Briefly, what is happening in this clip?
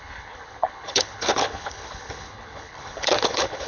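Thin clear plastic jugs being handled and fitted together, the cut top half pushed down over the soil-filled bottom.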